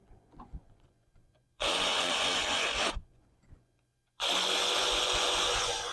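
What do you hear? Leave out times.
A handheld power tool, a power ratchet or driver, runs in three bursts.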